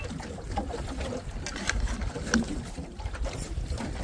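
Metal ladle clinking and scraping against a metal pot a few times as soup is served, over steady wind rumble on the microphone and water lapping at the boat's hull.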